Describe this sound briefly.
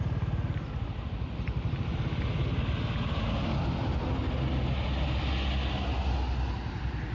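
A vehicle engine, likely a motorbike, running steadily close by with a low, fast-pulsing hum.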